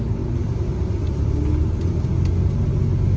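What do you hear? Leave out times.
Interior rumble of a moving city bus: steady low engine and road noise heard from inside the cabin.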